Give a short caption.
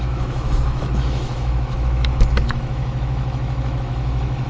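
A steady low hum with several single sharp clicks scattered through it, mouse clicks on a computer.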